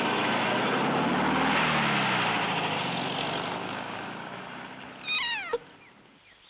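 A vehicle passes by, its noise swelling and then fading away over several seconds. Near the end, a long-haired cat gives one short meow that falls in pitch.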